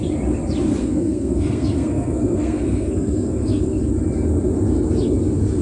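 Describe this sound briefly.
Outdoor ambience: a steady low rumble with faint bird chirps and scattered soft clicks.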